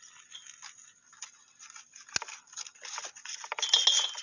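Metal cutting pliers clicking and clinking while cutting and handling thin white plastic tubing at a submersible pump, with one sharp click about two seconds in and some rustling.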